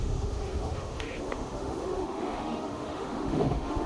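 Steady low outdoor rumble with faint voices in the distance.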